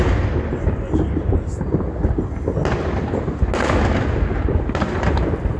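Many fireworks going off across a town at once: a continuous din of booms and crackling, with sharper bangs at the start and about two and a half, three and a half and four and a half seconds in.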